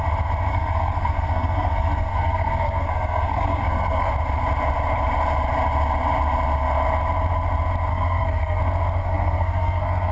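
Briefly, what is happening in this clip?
Ural sidecar motorcycle's boxer-twin engine running steadily at road speed, with wind rumbling on the camera mounted on the sidecar.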